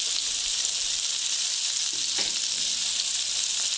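Chicken shashlik skewers sizzling steadily in a little hot oil in a non-stick frying pan as the chicken cubes are browned golden.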